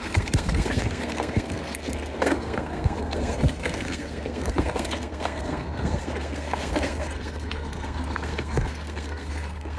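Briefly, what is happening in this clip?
Mountain bike being ridden over a rough trail: continuous tyre noise with frequent rattles and knocks from the bike over bumps.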